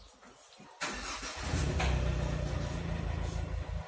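An engine comes on about a second in and settles into a steady low hum.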